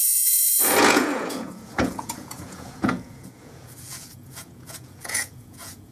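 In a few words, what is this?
milling machine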